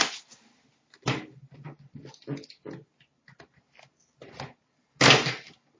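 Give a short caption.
Hands handling trading cards and a metal card tin on a glass counter.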